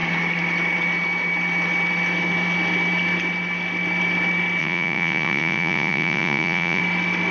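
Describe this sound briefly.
Electric stand mixer running at a steady speed with a constant high motor whine, its beater mixing eggs, yogurt, water and yeast into a thin batter in a stainless steel bowl.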